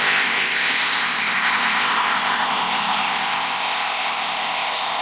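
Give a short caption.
Lifted 4x4 pickup trucks driving through a mud pit, their engines revving hard with the pitch rising and falling.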